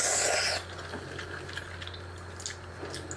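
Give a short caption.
A person slurping ramen from a bowl: three short slurps of noodles and broth.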